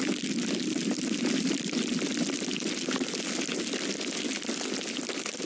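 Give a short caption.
Falling snow pattering down: a dense, irregular scatter of small ticks over a steady hiss.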